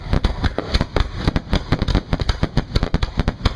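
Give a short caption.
Fireworks display firing shells and comets in quick succession, a dense, unbroken run of bangs and crackles with no pause.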